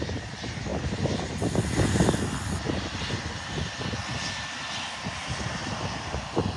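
Twin-turboprop aircraft's engines running as it rolls along the runway, with a faint steady whine from about one and a half seconds in, over gusty wind rumble on the microphone.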